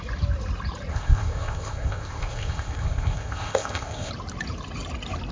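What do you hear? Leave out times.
Water trickling and lapping in a shallow tub as a small die-cast toy car is moved through it.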